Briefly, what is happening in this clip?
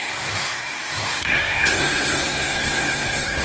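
Angle grinder with a hook-and-loop flap disc sanding an end-grain wooden cutting board in repeated passes.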